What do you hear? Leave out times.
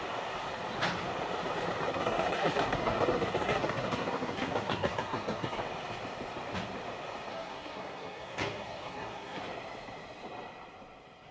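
EF66 electric locomotive hauling a long JR Freight container train past at speed.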